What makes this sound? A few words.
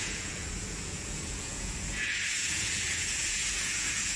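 hiss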